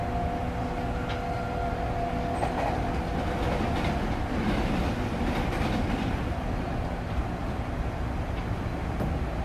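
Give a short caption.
Running sound inside a JR East 205 series 5000 subseries motor car with a Toyo IGBT-VVVF inverter, cruising at steady speed: wheel-on-rail rumble under a steady, unchanging whine from the traction equipment.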